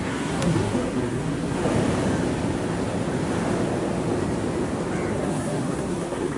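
Steady low outdoor rushing noise of wind and surf, with one faint tick a little under a second in.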